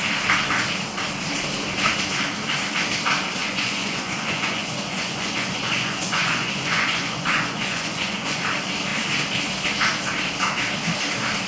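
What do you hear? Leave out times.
Small irregular crackling clicks of boiled Brazilian pine seeds (pinhão) having their tough shells split and peeled by hand, with chewing, over a steady hiss.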